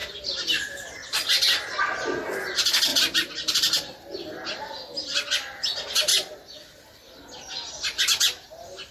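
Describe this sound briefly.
House sparrows chirping.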